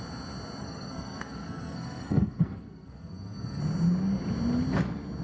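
R42 subway train's traction motors whining as the train pulls away from the station, the whine rising steadily in pitch as it accelerates. Before the start there are two heavy thumps about two and a half seconds in, and a sharp click comes near the end.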